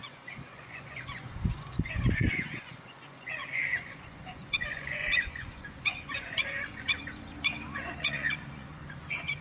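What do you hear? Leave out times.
Wetland birds calling: many short, repeated calls.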